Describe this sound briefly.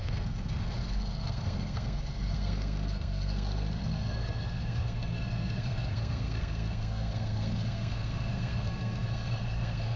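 Ural sidecar motorcycle's boxer-twin engine running steadily as the rig rides through snow.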